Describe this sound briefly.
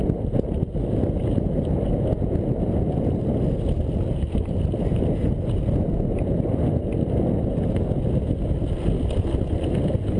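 Mountain bike rolling down a loose gravel-and-stone track: a steady rumble and rattle of tyres over stones and the bike shaking, mixed with wind buffeting the chest-mounted camera's microphone.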